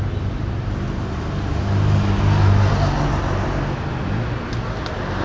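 Road traffic going by: a vehicle engine's low hum swells to its loudest about halfway through and then eases off. Two faint clicks come near the end.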